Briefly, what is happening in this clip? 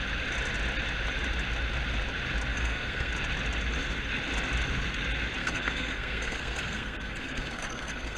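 Engineless soapbox kart rolling downhill on a concrete road: a steady noise of small tyres on concrete and a rattling chassis, with wind rumbling on the kart-mounted camera microphone.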